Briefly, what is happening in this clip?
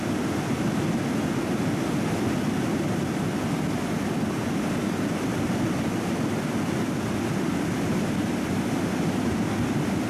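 Debris flow of mud and rock running down a channel in loose moraine, a steady rushing noise like a torrent.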